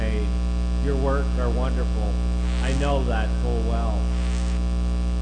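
Steady electrical mains hum with a buzzy overtone, under one voice reading aloud in short phrases that stops about four seconds in.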